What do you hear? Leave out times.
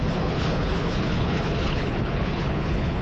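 Steady wind and road noise from a moving motorbike.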